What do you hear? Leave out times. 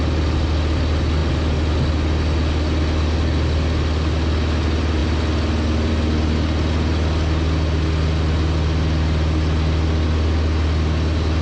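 Single-engine light aircraft's piston engine and propeller running steadily while taxiing.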